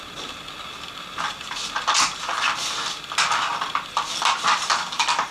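A dog nosing at a plastic treat puzzle: hard plastic pieces clacking and rattling against the tray in a run of sharp clicks. The loudest comes about one and a half seconds in, and they come more often in the second half.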